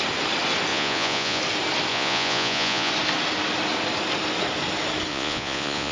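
Steady running noise of an automatic stainless steel chicken-feet peeling line, its mesh conveyor and peeling rollers turning, with a steady low motor hum under it.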